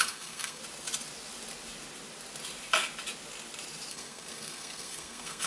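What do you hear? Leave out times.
Scissors snipping through gift wrap and a thin cardboard roll core: a few faint, brief snips and paper crackles.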